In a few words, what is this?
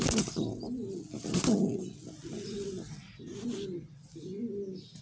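pigeon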